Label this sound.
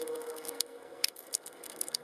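key ring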